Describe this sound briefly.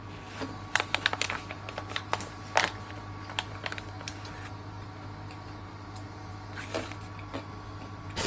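Kitchen handling sounds while cooking: scattered light clicks and knocks of dishes and utensils.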